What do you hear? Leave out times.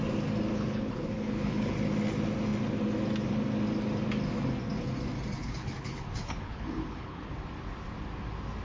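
Atlas metal lathe running steadily under cut as a brazed tool bit turns down a white plastic hammer-head blank, the motor and drive giving a steady hum.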